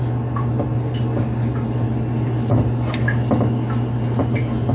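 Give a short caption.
Soft squishing of dough being mixed and squeezed by hand in a glass bowl, with scattered small clicks and occasional knocks against the glass, over a steady low hum.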